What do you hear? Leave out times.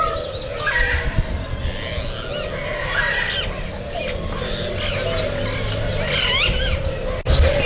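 Many small birds chirping and squawking in a dense, overlapping chorus of short calls, over a steady wavering hum.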